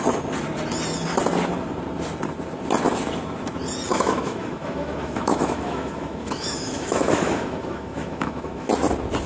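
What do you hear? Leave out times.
Tennis racquets striking a ball in a rally drill.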